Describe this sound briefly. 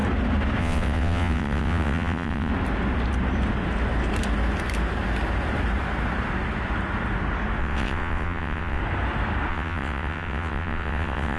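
Steady low outdoor rumble.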